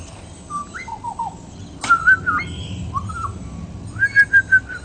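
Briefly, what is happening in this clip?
Pied butcherbird singing clear, fluting whistled notes.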